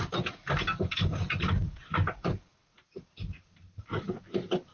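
Clicks, knocks and rattles of plastic fuel-line parts being handled inside a car's fuel tank as a quick-connect fuel line is pushed onto the fuel pump's fitting. A busy cluster of clicks comes in the first two and a half seconds, then a few lighter ones.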